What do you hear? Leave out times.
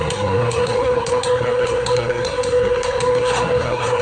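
Stepper motor on a microstep driver running at a constant speed, giving a steady whine with a higher overtone.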